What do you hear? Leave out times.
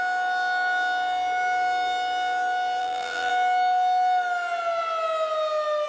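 Federal Signal 2001-SRNB rotating electromechanical outdoor warning siren sounding its steady full-alert tone. The loudness swells and fades as the horn sweeps round.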